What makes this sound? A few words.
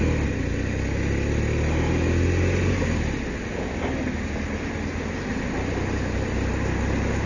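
motorcycle engine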